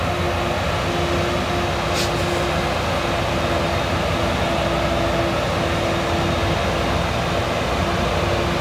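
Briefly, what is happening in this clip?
Claas Jaguar 970 self-propelled forage harvester chopping maize, its MAN V8 engine running steadily under load with a held, humming whine from the chopper drum and crop blower.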